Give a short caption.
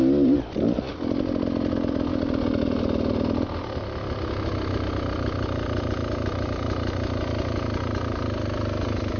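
Beta Xtrainer two-stroke dirt bike engine running steadily at low revs.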